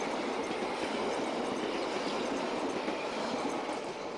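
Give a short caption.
Diesel-hauled trains running by on the line.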